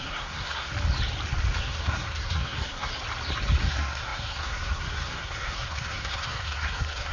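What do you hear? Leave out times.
Small rock waterfall trickling and splashing steadily into a backyard garden pond, with uneven low rumbling on the microphone underneath.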